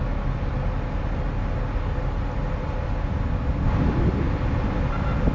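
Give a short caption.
Road traffic at a busy intersection.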